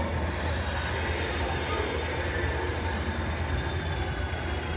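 Steady rain ambience: an even hiss of falling rain over a constant low hum.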